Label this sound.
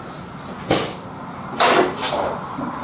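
spray can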